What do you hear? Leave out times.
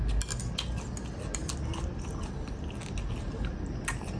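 Close-up eating sounds: a man chewing mouthfuls of spicy squid and lotus-stem salad, with many short clicks of a metal spoon against a ceramic plate.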